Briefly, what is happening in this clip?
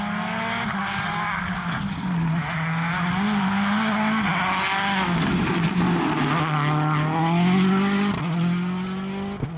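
Rally cars at full speed on a loose gravel and dirt stage: engines revving hard with the pitch rising and falling through gear changes and lifts, and tyres scrabbling on the loose surface.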